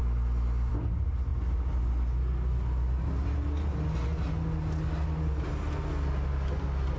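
Diesel engine of a farm loader working a bucket load of gypsum, running loud and steady, with a higher engine tone coming in for a couple of seconds midway.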